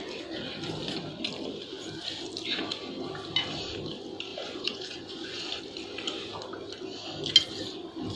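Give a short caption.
Metal spoons scraping and clinking against steel plates of rice, irregular sharp clicks throughout, over a steady low background hum.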